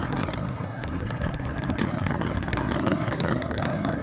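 Fireworks display going off as a dense barrage: overlapping deep booms with many sharp cracks throughout.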